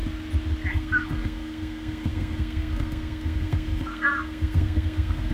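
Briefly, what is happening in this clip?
Muffled, broken-up speech heard over an online video call, with a steady hum and a low rumble underneath.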